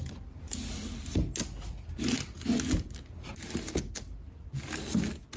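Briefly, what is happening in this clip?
Shrink-wrapped manga volumes being handled and set onto a bookshelf: irregular knocks and taps of books against the shelf and each other, with the crinkle of their plastic wrap.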